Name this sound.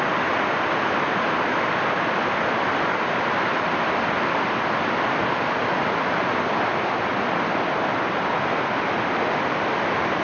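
river rapid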